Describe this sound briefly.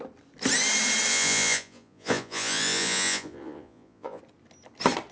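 Cordless drill/driver backing out small Phillips-head screws from a sheet-metal chassis.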